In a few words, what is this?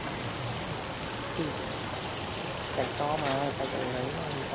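insects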